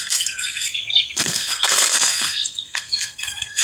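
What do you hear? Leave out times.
Dry corn husks and leaves rustling and crackling in irregular bursts as ears of corn are husked by hand among dried stalks.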